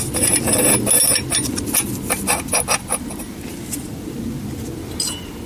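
Metal parts of a cut-open scroll compressor clinking and knocking together as they are handled. A quick run of light clicks comes over the first three seconds, then a few scattered ones.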